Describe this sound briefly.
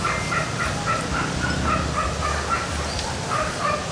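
Fowl clucking.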